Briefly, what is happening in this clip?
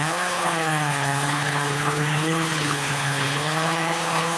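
Chainsaw cutting up a dead, dry fallen tree trunk, running loud and steady throughout. The saw's pitch climbs and drops as it moves between biting into the wood and running free.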